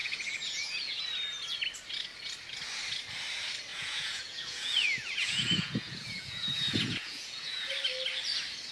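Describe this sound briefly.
Several songbirds singing at once, a dense mixed chorus of chirps, trills and whistles.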